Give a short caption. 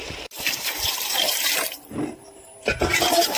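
Sliced onions frying in hot oil, sizzling, while a spoon stirs and scrapes them in the pot with quick clicks.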